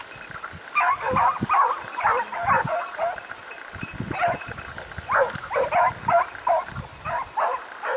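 Hunting dogs barking in quick runs of short calls as they run a rabbit, starting about half a second in, with a brief pause around the middle.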